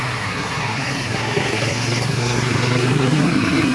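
A motorcycle riding past on the road. Its engine hum grows louder to a peak about two and a half seconds in, then eases off slightly as it goes by.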